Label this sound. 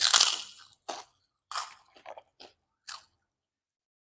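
eating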